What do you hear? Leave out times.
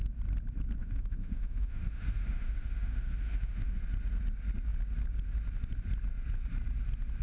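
Jeep Patriot driving steadily along a rough dirt road: a continuous low rumble of engine, tyres on gravel and air buffeting the outside camera.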